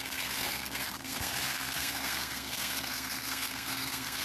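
Thin white paper wrapping crinkling and rustling as hands unwrap a small plastic model part from it, a continuous rough crackle with irregular crinkles.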